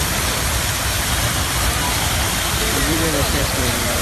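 Fountain water jets spraying and splashing back into the pool, a steady rushing noise with a low rumble. A faint voice is heard about three seconds in.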